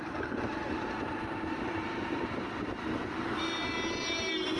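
Single-cylinder Hero commuter motorcycle running at road speed, its steady engine and wind and road noise heard from the rider's seat. A brief high-pitched tone sounds for about a second near the end.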